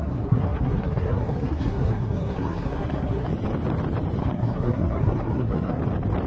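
Wind buffeting the microphone: a loud, steady rumble of noise with no distinct events.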